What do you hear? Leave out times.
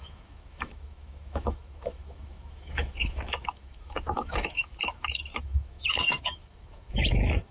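Small seed-eating birds feeding on a platform feeder: irregular sharp taps and clicks of beaks pecking and seeds rattling on the platform.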